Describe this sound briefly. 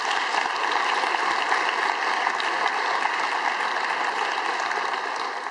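Audience applauding.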